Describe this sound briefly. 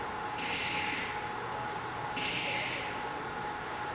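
ZM-R720 BGA rework station running with a steady fan noise and a thin steady tone.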